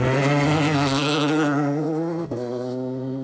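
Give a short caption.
Rally cars driven hard past on a loose gravel stage, engines revving up and dropping back again and again through quick gear changes, with gravel and mud sprayed by the tyres. Several separate passes follow one another, each starting abruptly.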